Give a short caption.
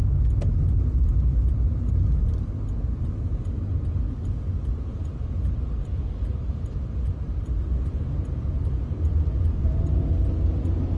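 A car driving along the road: steady low rumble of the engine and tyres, with a few faint ticks.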